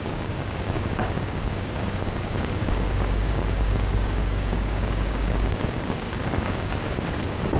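Steady hiss and crackle of an old film soundtrack, with a few faint clicks and a low hum partway through. Near the end comes a loud burst of noise.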